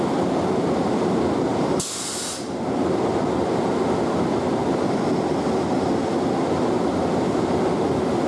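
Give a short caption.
KTX-Eum electric train running along the station tracks: a steady rumble of wheels on rail.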